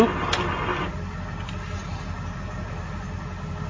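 A steady low hum, with one or two computer-keyboard key clicks in the first second.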